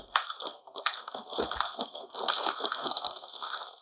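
Dry Apple Pie Toast Crunch cereal squares pouring from the box's plastic liner bag into a bowl, a steady rattling patter of pieces that stops abruptly just before the end.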